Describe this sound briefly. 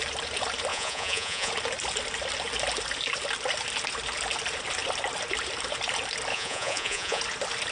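Small fountain pump in a backyard pond spraying water that splashes and trickles steadily back onto the surface, with a constant patter of fine droplets.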